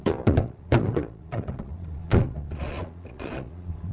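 Hand tools working a hood-hinge bracket bolt under a car hood: a run of irregular sharp metal clicks and knocks, with two short scraping rubs a little past the middle.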